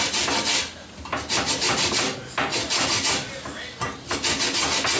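A lemon being rubbed against a grater to take off its zest: quick rasping strokes, about four or five a second, in short runs with brief pauses.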